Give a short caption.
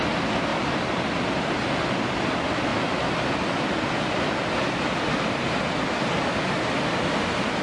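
Dettifoss waterfall, a very large volume of water plunging over the falls, heard close up as a loud, steady, unbroken rush.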